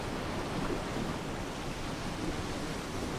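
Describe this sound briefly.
Ocean surf washing against a rocky shore, a steady rushing noise, with some wind on the microphone.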